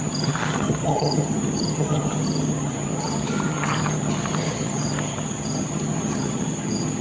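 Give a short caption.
Summer insects calling in the trees.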